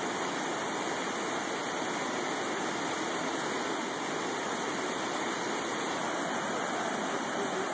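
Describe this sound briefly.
Whitewater river cascade rushing steadily: a constant, even rush of water pouring over rapids.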